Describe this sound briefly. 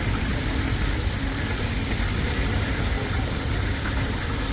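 Steady indoor ambience of water running through a rock-lined atrium stream and pond, with a faint murmur of voices.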